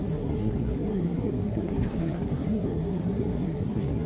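Steady low rumble inside the passenger cabin of an Airbus A340-500 while it taxis: its four Rolls-Royce Trent 500 engines at low thrust and the cabin air, heard through the fuselage.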